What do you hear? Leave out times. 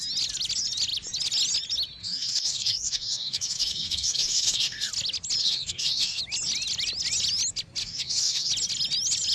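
Dense, unbroken chorus of many small songbirds chirping and trilling at once, a busy mixed bird-lure call. A short rising note cuts through now and then.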